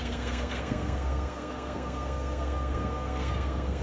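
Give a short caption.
Case CX130D long-reach excavator's diesel engine running steadily under hydraulic load as it works the boom and bucket.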